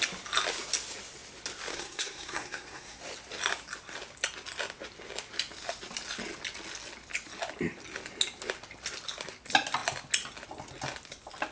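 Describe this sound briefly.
Table eating sounds: chopsticks and utensils clicking against plates in scattered short taps, with chewing and crunching of crispy Vietnamese roast pork (thịt quay).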